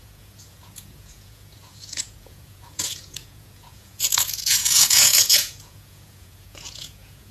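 Paper wrapper being torn off an ice cream cone: a couple of short rips, then one loud tear lasting about a second and a half around the middle.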